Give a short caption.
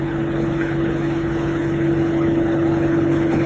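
Steady low hum of room tone.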